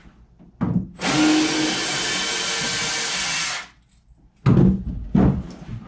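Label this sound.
cordless drill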